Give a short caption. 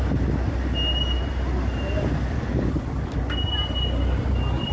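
Busy street ambience: a steady low rumble of road traffic.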